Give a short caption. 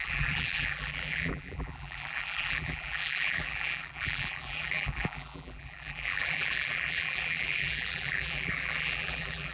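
Embraer Phenom 300 business jet's twin turbofan engines.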